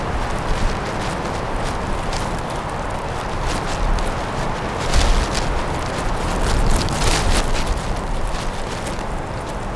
Lithuania, Utena, plastic in wind
some plastic package partly frozen in snow
Lietuva, European Union, 16 March 2013, 14:20